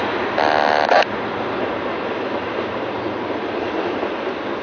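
Intermodal freight train cars rolling past below, a steady noise of wheels on rail. About half a second in, a loud pitched tone cuts in for just over half a second, then stops suddenly.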